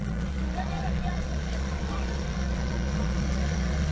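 Turbocharged B-series engine of a Honda Integra idling with a steady low note, no revving.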